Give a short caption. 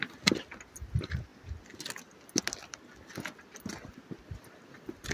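Footsteps crunching on loose gravel and river cobbles of a dry creek bed.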